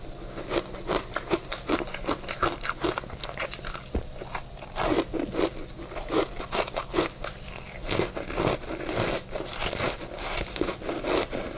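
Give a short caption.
Close-miked biting and chewing of soft, powdery matcha-coated ice: continuous crunching and fine crackling.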